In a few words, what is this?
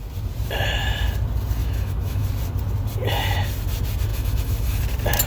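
breathing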